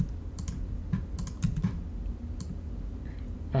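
Computer keyboard and mouse clicks, irregular and spaced out, over a low steady hum.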